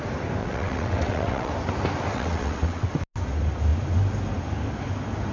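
City street noise: a steady low rumble of road traffic with general street bustle. It cuts out for an instant just past halfway.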